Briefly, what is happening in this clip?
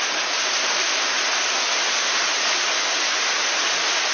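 Steady, even rushing of running water in a koi tank, with no break or change.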